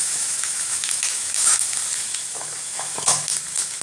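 Mustard seeds and garlic sizzling in hot oil, a steady hiss with sharp pops starting about a second in and coming more often near the end as the seeds begin to splutter: the tempering stage of the curry.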